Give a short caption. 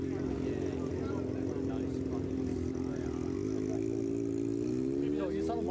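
A hatchback car's engine running close by as the car rolls slowly past.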